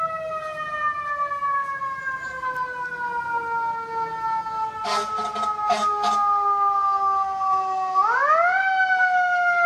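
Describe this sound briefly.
Fire engine's mechanical siren winding slowly down in pitch.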